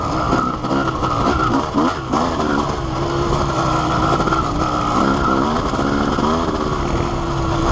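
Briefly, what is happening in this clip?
Honda CR250R two-stroke single-cylinder dirt bike engine, heard up close from the bike while it is ridden, revving up and down constantly with the pitch rising and falling as the throttle is worked.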